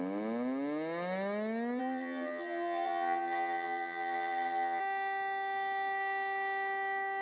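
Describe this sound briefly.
Rooftop electromechanical civil-defence siren, a mushroom-shaped rotating type, sounding a test alarm.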